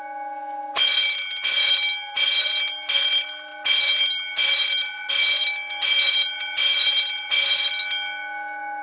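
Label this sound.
fire alarm bell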